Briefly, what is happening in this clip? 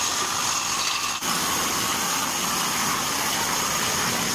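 Air-powered chipping tool running in a steady rattle on the steel gangway, knocking off rust.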